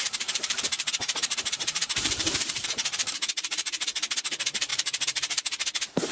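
Egg frying in a hot pan, sizzling with a dense, rapid crackle.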